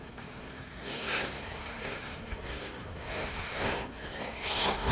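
Ramen noodles being slurped in a run of short noisy pulls, one after another, starting about a second in.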